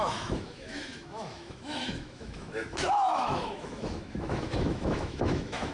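A sharp open-hand chop landing on a bare chest about three seconds in, answered at once by a loud crowd shout. Scattered shouting voices fill the rest.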